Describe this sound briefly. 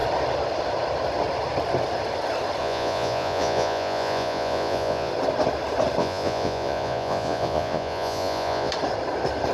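Clickety-clack of a passenger train's wheels over the rail joints, heard from inside the carriage over a steady running rumble.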